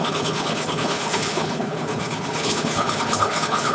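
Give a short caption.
Close, continuous scrubbing and rubbing.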